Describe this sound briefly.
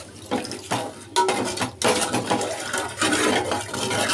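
A perforated ladle stirring a watery mix of herbs and vegetables in a metal cooking pot: the liquid sloshes and splashes in two long stretches. There are a few sharp clinks of the ladle against the pot.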